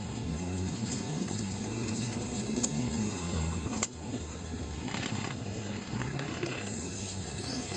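Cabin noise of a NefAZ 5299 city bus on the move: its Cummins ISBe diesel engine drones steadily under road and tyre rumble.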